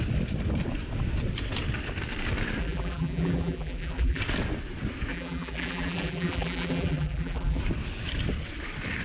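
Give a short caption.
Scott Spark 950 full-suspension mountain bike riding singletrack: heavy wind buffeting the microphone over the rumble of tyres rolling on dirt and dry leaves, with scattered sharp knocks and clicks from the bike over bumps.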